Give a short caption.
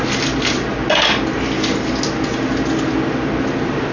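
Kitchen clatter of a knife and dishes: a few light clinks and knocks.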